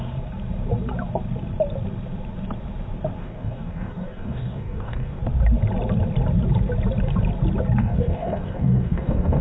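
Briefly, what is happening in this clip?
Muffled underwater sound.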